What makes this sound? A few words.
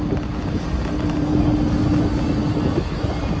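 traffic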